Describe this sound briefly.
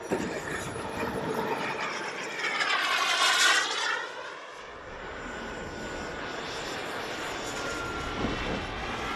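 Small gas-turbine engines of radio-controlled model jets. A twin-engine model jet rolls along the runway.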